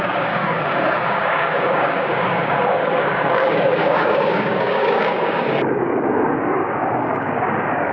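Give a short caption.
Loud, continuous jet noise from fighters in flight. First a MiG-29 climbs away on both afterburners.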